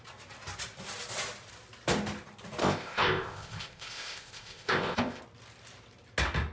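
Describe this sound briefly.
Cardboard packaging and plastic wrap being pulled off and handled: a busy run of rustles, scrapes and sharp knocks, a brief lull.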